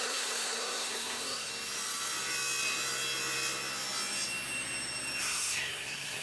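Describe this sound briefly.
Festool Domino joiner running with a vacuum on its dust port, a steady motor whine that sags in pitch as the cutter plunges into walnut.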